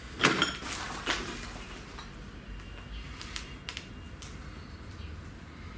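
Metal clinks and knocks as an electric drill and its bit are handled around a steel sprocket clamped in a vise. The loudest, slightly ringing knock comes about half a second in, with another just after a second and a few lighter clicks later. The drill motor is not running.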